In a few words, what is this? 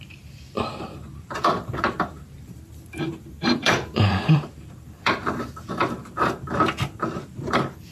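metal parts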